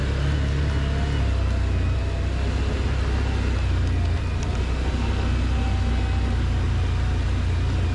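Quad bike (ATV) engine running steadily while riding, a continuous low drone with a faint whine above it.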